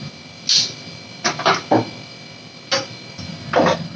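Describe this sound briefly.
Kitchen handling sounds: kitchen tongs clicking and cookware knocking as fried tempeh is lifted out of a non-stick wok and a saucepan is set on the gas stove. About eight short, irregular clicks and knocks.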